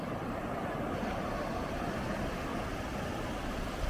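Rough surf breaking on a sandy beach, whipped up by a nearby typhoon: a steady rushing noise with a low rumble underneath.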